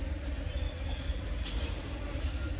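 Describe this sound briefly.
Outdoor ambience: a steady low rumble, with a few faint high chirps and light clicks now and then.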